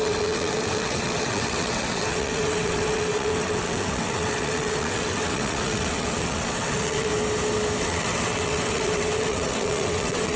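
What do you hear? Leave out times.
Boeing 737-8 MAX's CFM LEAP-1B turbofan engines at taxi power.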